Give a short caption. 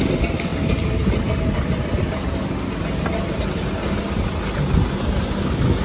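Street traffic: an uneven low rumble of car engines.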